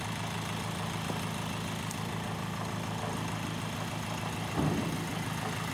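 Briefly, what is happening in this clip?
Small cab-over dump truck's engine idling steadily.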